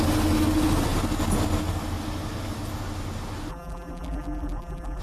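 Colas Rail Class 70 diesel locomotive running light past at close range, its V16 diesel engine running with a steady hum, loud at first and fading about one and a half seconds in as it draws away.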